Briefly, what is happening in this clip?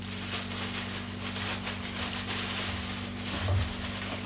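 Crinkling of plastic wrapping being pulled off and handled around a boxed duck decoy.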